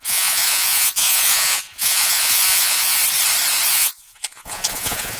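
Aerosol spray paint can hissing in three bursts, the last and longest lasting about two seconds, followed near the end by a softer stretch of clicks and hiss.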